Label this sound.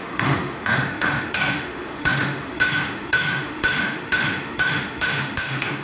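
hammer on anvil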